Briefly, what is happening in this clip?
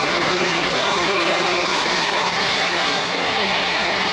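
A vehicle engine running steadily: a constant low drone under a broad rushing noise.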